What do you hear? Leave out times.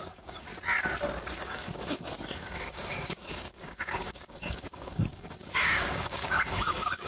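House crows cawing.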